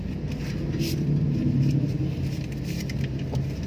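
Car engine and road rumble heard from inside the cabin: a steady low engine hum that swells between about a half and two and a half seconds in, with a few faint clicks.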